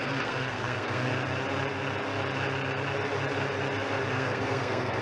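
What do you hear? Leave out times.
Yuneec Typhoon G quadcopter's electric motors and propellers droning steadily, heard up close from its own onboard camera.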